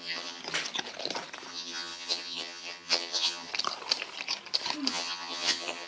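Two wombats crunching and chewing raw carrots close up: a fast, irregular run of crisp bites and crunches.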